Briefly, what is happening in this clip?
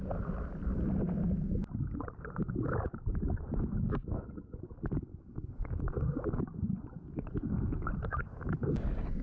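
Muffled underwater water noise from a camera held below the surface: water churning and sloshing around the submerged camera housing, with scattered sharp knocks and clicks.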